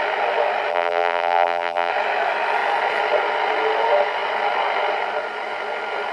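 Audio from a BC-348-N valve HF receiver: steady band noise and static, with faint warbling signals wavering in the hiss.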